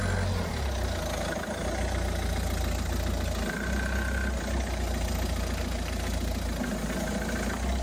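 A car engine running loudly, its low note shifting a few times.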